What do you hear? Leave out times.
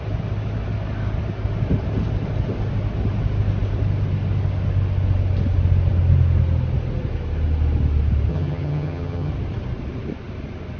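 Volvo B5LH hybrid double-decker bus running, heard from inside the passenger saloon: its four-cylinder diesel and drive give a steady low drone with road rumble.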